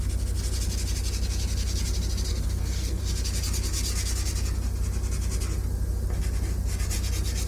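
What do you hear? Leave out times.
Water-based felt-tip marker rubbing back and forth over a polystyrene foam tray, coloring in a large area in runs of quick strokes with short pauses, over a steady low hum.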